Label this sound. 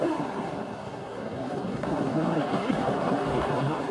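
sea waves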